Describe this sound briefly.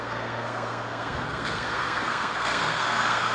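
Ice hockey play around the net: skate blades scraping the ice with a few sharp stick or puck clacks, over a steady low hum.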